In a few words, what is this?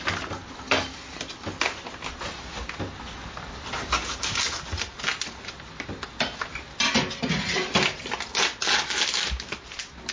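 kitchen sink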